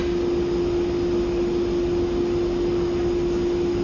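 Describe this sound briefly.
Steady machine hum holding one constant mid-pitched tone over a noise bed.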